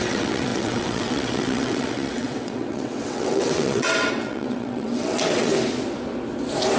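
Soapy water running steadily from a plastic watering can onto a wet rug. About four seconds in, a sharp knock as a long-handled squeegee comes down on the rug, then wet swishes of the squeegee pushing foam across the pile.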